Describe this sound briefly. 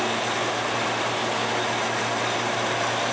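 Diesel engine and high-pressure air compressor of a truck-mounted borewell rig running steadily at high speed: a loud, even drone with a thin high whine that climbs slightly.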